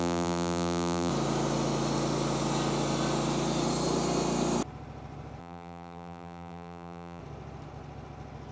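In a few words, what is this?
sawmill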